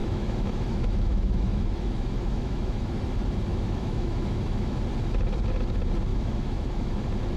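Steady road and engine rumble of a car being driven, heard from inside the cabin. It is heavy in the low end and has no distinct events.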